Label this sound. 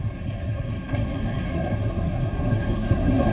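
diesel locomotive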